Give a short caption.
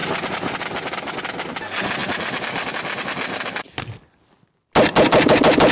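Anti-aircraft autocannon firing in a long run of rapid shots.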